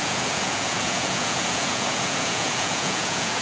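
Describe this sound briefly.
Waterfall pouring into a rocky pool.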